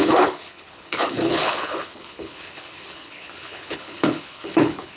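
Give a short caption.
A spoon or ladle scraping and knocking against an aluminium kadai as pineapple semolina kesari is stirred, in irregular strokes with sharp clinks.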